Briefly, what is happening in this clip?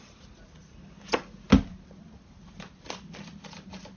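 Deck of tarot cards being shuffled by hand: a faint run of quick card clicks and flicks.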